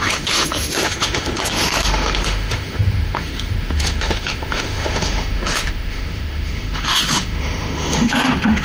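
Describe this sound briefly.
Small plastic bags of CPU-cooler mounting hardware crinkling and rustling in the hands, with small parts clicking against each other.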